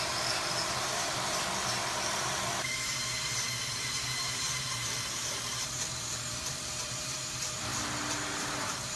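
Angle grinder with a carving disc running steadily as it cuts into a wooden slab, its sound shifting about three seconds in and dropping away sharply shortly before the end.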